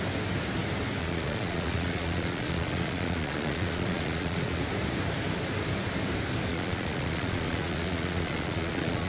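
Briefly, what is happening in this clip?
Steady rushing of stream water flowing over rocks, even and unbroken throughout.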